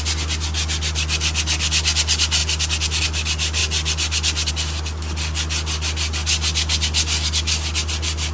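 Sandpaper rubbed by hand back and forth on metal brake caliper parts, in fast, even strokes, several a second, to clean up the filed grooves so the brake pads slide in easily.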